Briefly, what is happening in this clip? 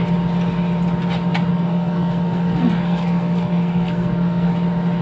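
Steady electrical hum, several even tones sounding together, with faint scattered clicks and ticks from shrimp being peeled by hand and food handled at the table.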